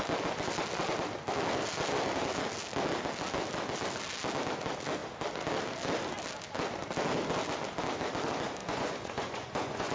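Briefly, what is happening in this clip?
Firecrackers going off on the street in a dense, unbroken crackle of rapid bangs, with aerial fireworks bursting overhead. The loudness stays steady throughout.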